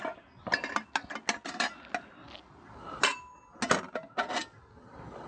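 Stainless-steel tubes and parts of a Merkel Optima cold-smoke generator knocking and clinking together as they are handled and pulled apart. One knock a little over three seconds in leaves a short metallic ring.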